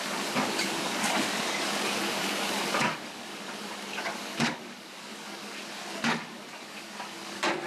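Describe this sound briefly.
Water rushing through a breached stone weir, with the steady hum of a Volvo tracked excavator's diesel engine underneath.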